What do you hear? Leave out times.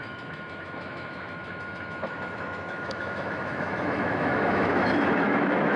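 General Motors GT-22CW-2 diesel-electric locomotive sounding its horn in several blasts as it approaches.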